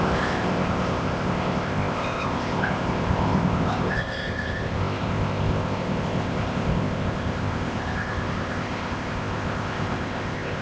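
Norfolk Southern passenger cars rolling slowly past on the rails, a steady low rumble with several short, thin high-pitched squeals from the cars' running gear.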